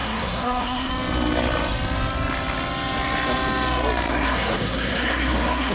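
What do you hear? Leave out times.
90-class T-Rex radio-controlled helicopter in flight, its motor and rotor whine sweeping up and down in pitch again and again as it manoeuvres.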